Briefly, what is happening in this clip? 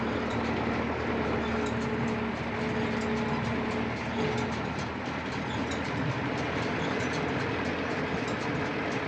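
Rakovica 60 tractor's diesel engine running steadily while it drives an International B-43 small square baler picking up hay, the baler's pickup and plunger clattering over the engine.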